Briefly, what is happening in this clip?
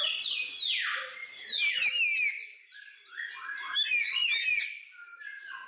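Lories calling.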